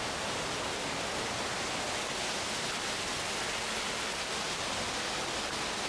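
Fountain water splashing into a stone basin: a steady rushing hiss.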